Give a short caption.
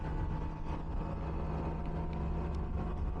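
Speedboat engine running at speed, heard from on board with wind and water noise.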